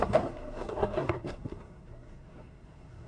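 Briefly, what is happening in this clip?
Product packaging being handled during an unboxing.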